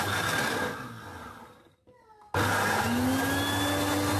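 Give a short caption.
Electric blender's motor grinding shallots, garlic, ginger and lemongrass to a paste with no water added.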